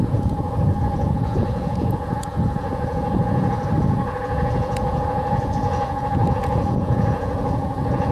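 La Rhune rack railway's wooden electric train, a three-phase electric rack railway, running along the track toward the listener. Its motors and gearing give a steady two-tone whine over a low rumble from the wheels and rack.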